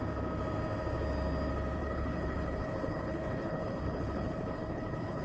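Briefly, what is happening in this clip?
Helicopter turbine and rotor heard from inside the cabin on the ground: a steady whine over a low rumble that slowly fades.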